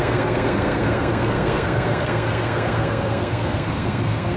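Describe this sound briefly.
Keihan Ishiyama Sakamoto Line tram heard from the cab.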